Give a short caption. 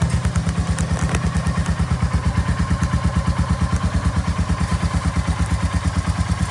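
Royal Enfield Classic 350 single-cylinder engine idling steadily with an even beat.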